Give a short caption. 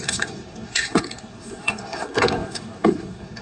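Metallic clanks and clicks as a metal injection mold is unclamped from a benchtop injection molding machine and handled.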